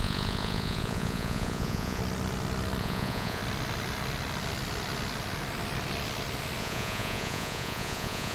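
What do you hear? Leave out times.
Swaraj 855 tractor's diesel engine at full throttle, labouring under heavy load as it pulls in a tug-of-war with its front wheels reared up and black smoke pouring from the exhaust.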